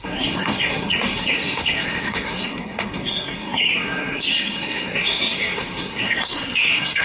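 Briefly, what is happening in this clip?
Songbirds chirping: many short, high calls repeating and overlapping.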